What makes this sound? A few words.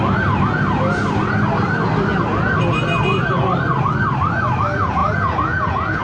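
siren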